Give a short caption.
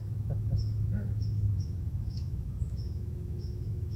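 A small bird chirping.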